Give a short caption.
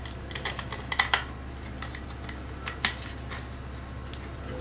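Small metal conduit lock ring clicking and tapping as it is slid down the surge protector's wires and handled.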